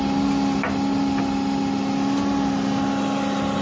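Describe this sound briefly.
Menzi Muck M535 spider excavator's diesel engine running steadily.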